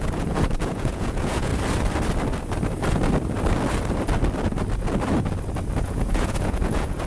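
Wind buffeting the microphone of a camera on a moving Suzuki B-King, with the motorcycle's inline-four engine running underneath at steady cruising speed.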